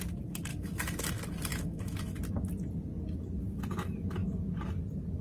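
A snack pouch of crunchy roasted chickpeas crinkling in the hands, mixed with the crunch of the dry chickpeas being eaten. Irregular crackly clicks, none much louder than the rest.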